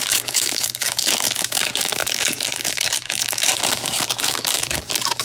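Foil wrapper of a Panini Donruss basketball trading-card pack crinkling and tearing as gloved hands rip it open and peel it back from the cards.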